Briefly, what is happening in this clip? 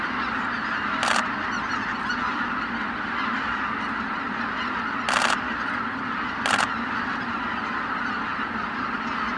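A huge flock of greater white-fronted geese calling all at once in a dense, unbroken chorus of honking as they fly in to roost.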